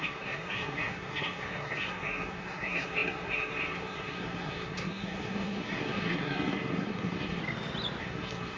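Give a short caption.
Birds chirping over a steady low hum.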